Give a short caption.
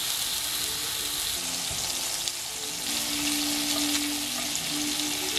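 Food frying in a pan: sliced mushrooms sizzling while being stirred with a wooden spatula, with light scrapes and clicks.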